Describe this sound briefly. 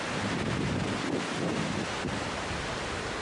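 Wind noise on the microphone.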